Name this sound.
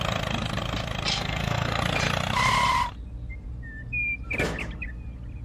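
toy tractor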